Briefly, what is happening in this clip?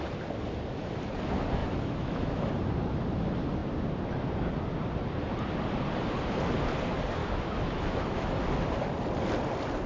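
Ocean surf: waves breaking and washing onto a beach, the noise swelling louder several times as sets come in, with wind rumbling on the microphone.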